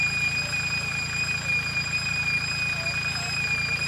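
Tractor engine running steadily, a low even rumble with a constant high-pitched whine over it.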